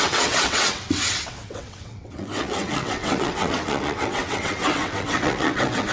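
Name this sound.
sanding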